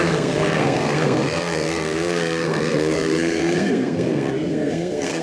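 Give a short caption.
Dirt bike engine revving up and down repeatedly as the bike churns through deep mud.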